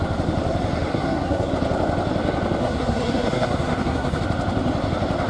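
Boeing CH-47F Chinook's tandem rotors turning with the helicopter on the ground, a rapid steady beat over the steady high whine of its two turboshaft engines, growing slightly louder toward the end.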